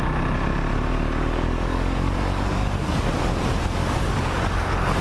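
Motorcycle engine running steadily on the move, mixed with heavy wind rush over a helmet-mounted microphone.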